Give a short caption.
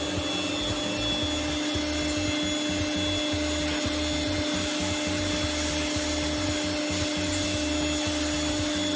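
CNC milling machine's end mill cutting an aluminum part under coolant spray: a steady spindle whine over the hiss of the cut and coolant.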